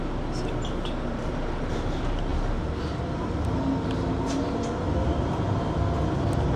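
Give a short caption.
City bus engine and road noise as heard from on board while the bus drives.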